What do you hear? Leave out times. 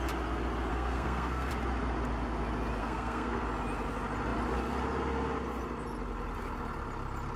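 Radio-controlled model dump trucks running over dirt, their electric motors and gearboxes whining and rising and falling in pitch with the throttle.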